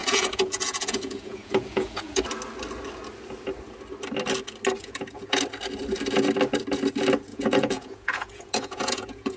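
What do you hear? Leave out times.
Rapid metallic clicking and rattling of steel nuts and washers being run down a threaded rod and tightened with an adjustable wrench, in several bursts with short pauses between.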